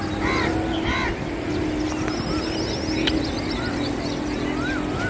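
Birds calling over a steady low hum: two short arching calls near the start, quick high chirps, and wavering whistled calls near the end, with one sharp click in the middle.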